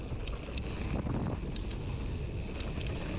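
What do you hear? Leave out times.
Wind buffeting the action camera's microphone over the rumble of mountain bike tyres on a dirt singletrack, with scattered sharp clicks and rattles from the bike as it rides.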